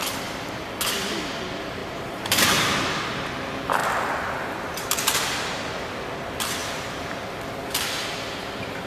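Sharp clacks and slaps of a rifle drill: hands striking the guards' bayoneted rifles as they are spun and shifted, about nine strikes roughly one every second and a half. The loudest comes about two seconds in, and each rings out in the reverberant marble hall.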